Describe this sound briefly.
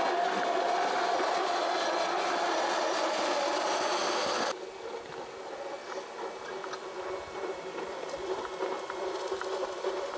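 Small electric motor and gear drivetrain of a 1:10 scale RC4WD Trail Finder 2 crawler whining as it crawls, the pitch wavering up and down with the throttle, over a rattling, crunching noise.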